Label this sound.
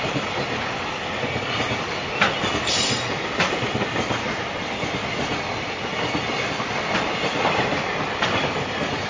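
freight train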